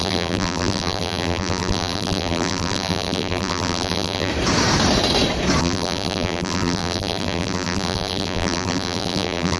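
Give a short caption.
Freight train of aluminum coal hopper cars rolling past close by, the steel wheels clacking over rail joints in a steady, even rhythm.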